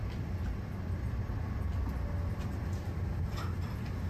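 Steady low rumble of restaurant kitchen equipment running. A few faint clinks of dishes come near the end as bowls on a shelf are handled.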